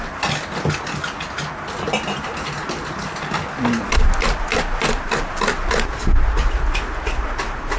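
A quick run of sharp clicks and knocks, glass jars knocking together as they are handled and set down on a wooden table, bunched together for about two seconds near the middle.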